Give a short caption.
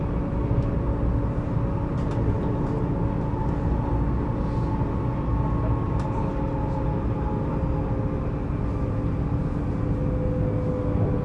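Electric commuter train running on the rails.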